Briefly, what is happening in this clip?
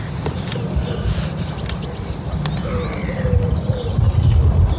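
Birds calling: a low call repeated over and over.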